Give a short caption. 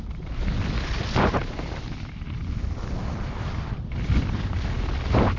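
Wind buffeting a moving action-camera microphone as a skier descends, a constant low rumble.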